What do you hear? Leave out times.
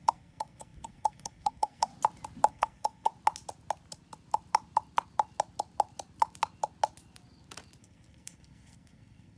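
Campfire crackling with scattered pops.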